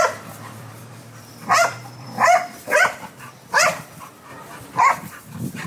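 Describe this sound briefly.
Dog barking at an iguana it is confronting.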